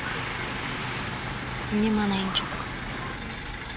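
Steady low rumble of a bus engine and road noise heard from inside the passenger cabin, with a brief voice sound about halfway through.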